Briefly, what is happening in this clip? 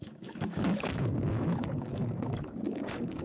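A stand-up paddler falling off the board into the sea.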